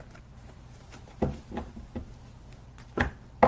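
Tarot cards being handled in the hands: a few soft, scattered taps and flicks of the deck, the loudest two coming near the end.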